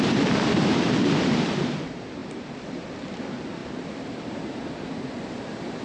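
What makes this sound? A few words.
kite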